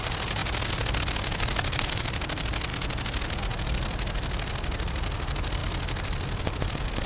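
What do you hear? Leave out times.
Steady high-pitched hiss with a low rumble beneath: the handheld camera's own recording noise and handling.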